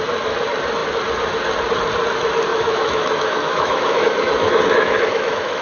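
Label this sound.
model train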